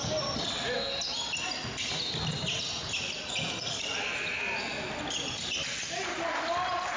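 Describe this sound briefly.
Basketball being dribbled and bouncing on a hardwood gym floor, with indistinct shouts and chatter from players and spectators echoing in a large gym.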